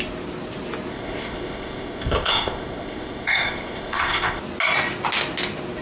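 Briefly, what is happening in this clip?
Scattered light clicks and clinks of kitchen utensils against dishes, with a squeeze bottle of mayonnaise being squeezed over food and metal tongs being handled.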